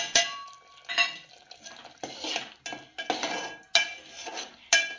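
Clinks of a steel bowl against an aluminium pot as spice powders are tipped in, then a spatula stirring and scraping the frying masala paste around the pot in repeated strokes.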